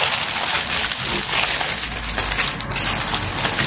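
Clear plastic bag crinkling in the hands as small sealed packets of diamond-painting drills are pulled out of it, a continuous run of crackles.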